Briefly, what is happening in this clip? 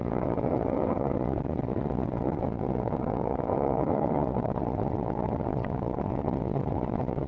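Steady rumble of wind on the microphone and road noise from a camera mounted on a handcycle riding along a tarmac road.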